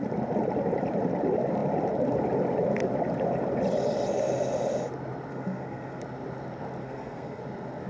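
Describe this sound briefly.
Underwater scuba breathing through a diver's regulator.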